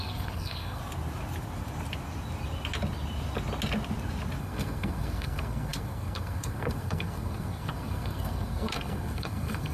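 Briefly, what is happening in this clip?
Scattered light clicks and taps of a grab handle and its bolts being fitted by hand to a roll bar.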